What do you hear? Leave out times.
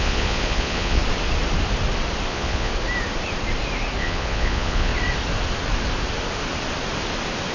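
Steady outdoor hiss of wind.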